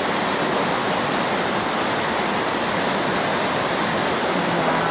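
Whitewater rapids on a fast river: a steady, even rush of water.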